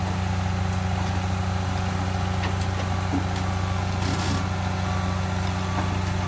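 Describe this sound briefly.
Tigercat tracked feller buncher's diesel engine running steadily as the machine crawls onto a drop-deck lowboy trailer.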